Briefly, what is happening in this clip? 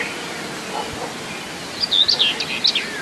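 Wild birds singing faintly.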